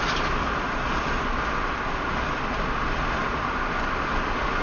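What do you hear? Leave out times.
Steady road noise inside a car cruising at highway speed: tyre noise on the tarmac and engine hum, even and unchanging.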